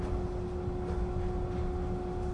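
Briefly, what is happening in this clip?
Automated airport people-mover tram running along its guideway, heard from inside the front car: a steady low rumble of the running gear under a constant electric hum.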